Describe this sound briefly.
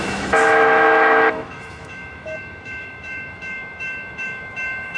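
Amtrak passenger train's horn sounding three loud, multi-tone blasts.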